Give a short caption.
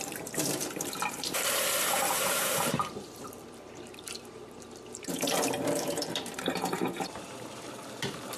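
Kitchen tap running into a stainless steel sink as rice is rinsed by hand in a bowl. The water starts and stops in several stretches, with a few sharp knocks of the bowl in between.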